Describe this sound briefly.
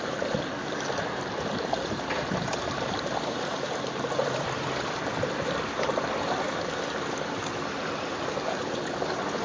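Water rushing and lapping along the hull of a moving boat: a steady noisy wash.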